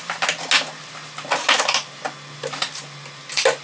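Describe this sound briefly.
Thin wooden slats clattering and clicking against one another and a chipboard worktop as they are handled and stacked, in many short, irregular knocks.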